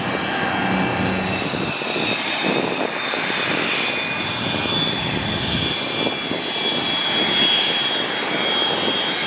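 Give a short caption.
Aircraft engines in several cut-together shots.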